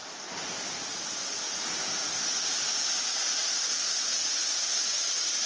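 Welding turning roll running: a steel pipe turning on motor-driven rollers gives a steady rushing hiss that grows louder and then drops off suddenly near the end.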